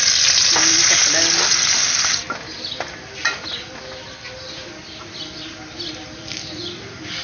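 Food sizzling loudly in a steel wok on a portable gas stove. The hiss drops off sharply about two and a half seconds in, and quieter frying follows with clicks and scrapes of a metal spatula against the wok.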